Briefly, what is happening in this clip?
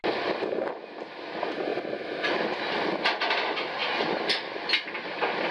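Steady mechanical din on a stern trawler's working deck: machinery running with a continuous rattling clatter, and sharp metallic clanks now and then.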